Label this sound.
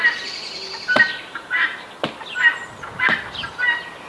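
knocking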